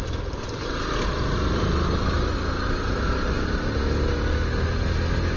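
Motorcycle engine running steadily while the bike is ridden along a road, under a steady low rumble.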